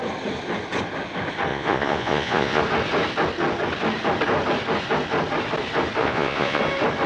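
Steam locomotive running past close by, hissing steam over a steady rhythmic chuff and clatter of its running gear on the rails.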